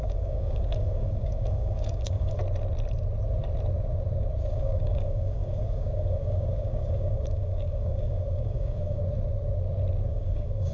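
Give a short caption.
Steady, loud rumble of wind and tyre-on-tarmac road noise picked up by a camera mounted on a moving bicycle, with a faint tick or rattle now and then.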